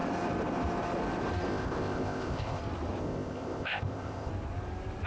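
Snowmobile engine running at a steady pitch and slowly getting quieter, over a low rumbling noise. Two brief high cries cut in near the end.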